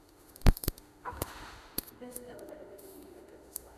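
A few sharp knocks and clicks, the loudest a pair a little under a second in, followed by a faint voice.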